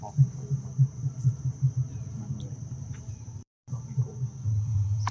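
Steady high-pitched drone of insects in the surrounding vegetation, over low dull thumps repeating two or three times a second. The sound cuts out briefly about three and a half seconds in.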